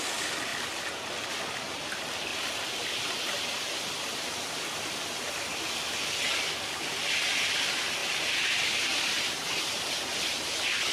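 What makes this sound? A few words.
shower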